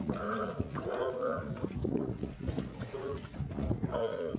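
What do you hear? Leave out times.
A mass of catfish thrashing in thick, watery mud.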